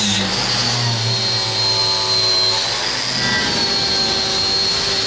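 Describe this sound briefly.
Angle grinder with a Norton Blaze Rapid Strip disc descaling a steel box section: a high motor whine that drops in pitch while the disc bears on the metal and rises again as it lifts off.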